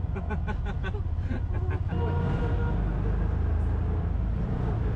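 Motor vehicle engine running with a steady low rumble. A quick run of short clicks sounds in the first two seconds, then a held tone for about a second.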